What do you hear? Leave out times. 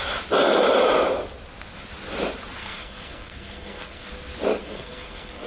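Cloth wiping a whiteboard: a series of short rubbing swishes.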